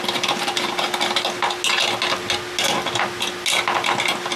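Irregular light metallic clicks and taps of bolts, nut and a small hand tool being fitted by hand to a motorcycle footpeg bracket.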